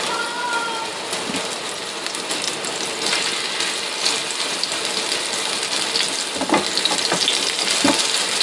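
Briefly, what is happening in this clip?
Beef-mince gola kababs sizzling in hot oil in a non-stick frying pan as they are laid in one by one to shallow-fry. The crackling sizzle grows louder as more kababs go in.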